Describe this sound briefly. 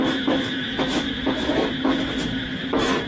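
Chalk writing on a blackboard.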